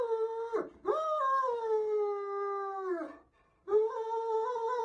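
Great Dane howling in long, whining calls: one ends about half a second in, the next and longest slowly falls in pitch, and after a short pause a last steadier call stops abruptly.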